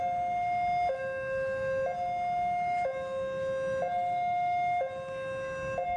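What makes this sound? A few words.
level-crossing alarm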